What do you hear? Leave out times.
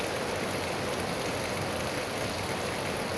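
Steady rain falling on grass and trees, an even hiss that holds at one level, with an occasional single drop ticking louder.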